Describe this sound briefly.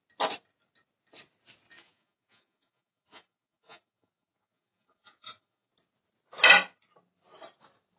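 A cat pawing at a small ball inside a stainless steel bowl: irregular clinks and knocks of the ball and paw against the metal bowl, with quiet gaps between.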